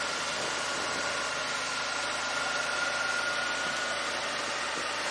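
Yamaha Wolverine side-by-side's engine running steadily as it drives along, with a faint thin high whine that fades out about four seconds in.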